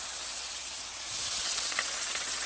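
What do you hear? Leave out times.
Sliced onions and dried red chillies sizzling in hot oil in an aluminium pan, with a metal slotted spoon scraping and clicking against the pan as it stirs.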